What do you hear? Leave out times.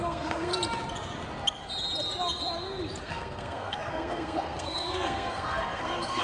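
Basketball game in a large, echoing hall: a ball bouncing on the wooden court and sneakers squeaking, over scattered voices of players and spectators.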